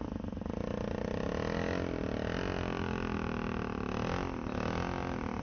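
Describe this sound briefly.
ATV engine revving hard, its pitch rising and falling, as the quad churns through deep creek water and climbs out onto the shallows, with water splashing and churning at the wheels.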